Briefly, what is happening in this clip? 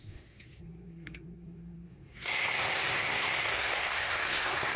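Shredded perilla leaves frying in a hot pan.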